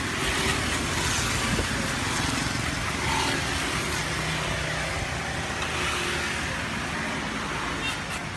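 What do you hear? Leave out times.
Road traffic: motor vehicles running and passing close by, their engine sound swelling and fading in turn.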